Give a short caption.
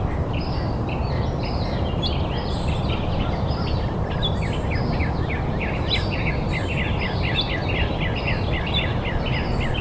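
Many small birds chirping continuously in a dense chorus of short, quick calls, over a steady low background noise.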